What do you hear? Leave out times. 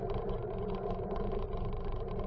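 Steady rumble and rattle of a bicycle ride, picked up through a camera in a closed housing on the bike, so it sounds muffled and boomy. The tyres run over asphalt and paving blocks, with many small knocks from bumps in the surface.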